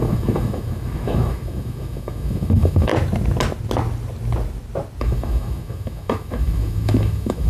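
Clear plastic water bottle handled and drunk from: a few sharp clicks and crackles of the plastic, grouped about two and a half to three and a half seconds in, with a couple more near the end.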